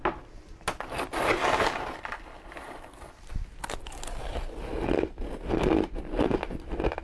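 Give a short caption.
Close-miked crunching of hard frozen ice chunks being bitten and chewed: crisp cracks and crunches, a few separate bites early on.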